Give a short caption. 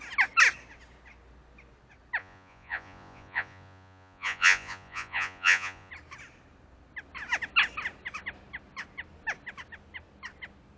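A pair of western jackdaws calling together in a duet.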